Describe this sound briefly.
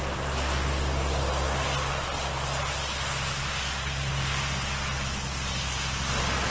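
Lockheed C-130H Hercules's four Allison T56 turboprop engines and propellers running as the aircraft moves along the runway.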